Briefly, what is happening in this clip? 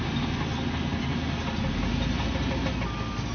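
Diesel engines of heavy earthmoving machinery running steadily.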